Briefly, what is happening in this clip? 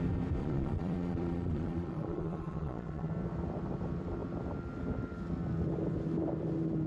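Outboard motor of a small boat running at steady speed, a constant hum with wind buffeting the microphone.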